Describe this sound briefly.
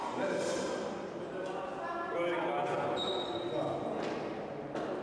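Indistinct voices talking in a large, echoing hall.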